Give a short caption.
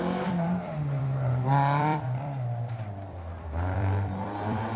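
Engine of a first-generation Volkswagen Golf competition car revving hard up and down as it is driven through a tight cone slalom.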